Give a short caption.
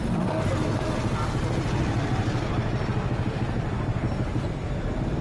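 Night city street ambience: traffic noise with indistinct voices, slowly growing louder.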